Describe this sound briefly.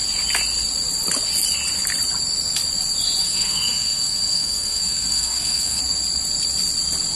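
Outdoor insect chorus: a steady, high-pitched drone of several held tones, typical of crickets or cicadas. Runs of short falling chirps come through it a few times.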